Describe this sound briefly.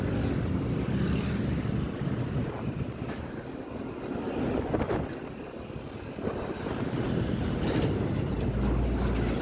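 Motor scooter engine running at road speed in traffic, heard from the rider's camera.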